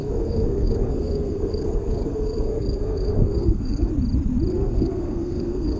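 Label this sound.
outdoor ambience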